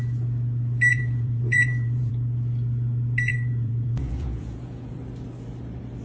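Samsung oven control panel beeping four times as its keys are pressed to set convection bake and the timer, each a short high beep. Under the beeps runs a steady low hum, which shifts about four seconds in and stops near the end, followed by a few clicks.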